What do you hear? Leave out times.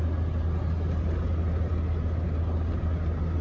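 Steady engine drone and road noise inside the cabin of a Suzuki car running on a Honda 125 motorcycle carburetor while driving at road speed.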